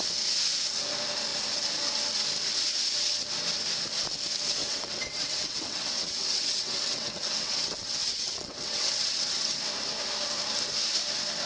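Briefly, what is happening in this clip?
Engines of a 44 ft motor lifeboat running steadily under way, a constant drone of engine tones.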